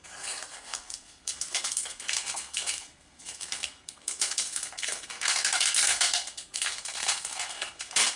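Clear plastic orchid sleeve crinkling and crackling as it is handled, in uneven bursts that are loudest about halfway through, with one sharp knock near the end.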